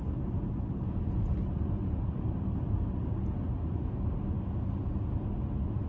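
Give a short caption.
Steady low rumble of a car driving on a snowy winter road: engine and tyre noise running evenly throughout, with no sudden changes.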